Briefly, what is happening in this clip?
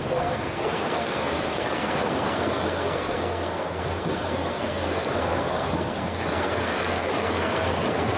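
Wind on the microphone over splashing waves.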